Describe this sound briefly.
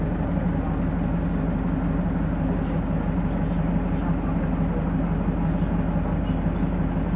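The Perkins Phaser 110Ti four-cylinder turbo-diesel of a 1998 Autosan H6-20.03 bus idling steadily, heard from inside the bus.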